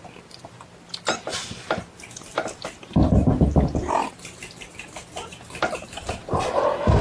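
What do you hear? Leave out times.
Kittens about three and a half weeks old mewing now and then, with short handling noises in between.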